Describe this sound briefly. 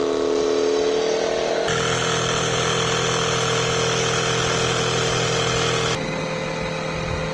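Makita cordless jigsaw running and cutting through plywood.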